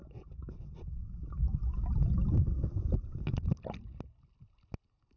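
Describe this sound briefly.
Low, muffled churning and sloshing of creek water around a camera held underwater, with scattered knocks and scrapes.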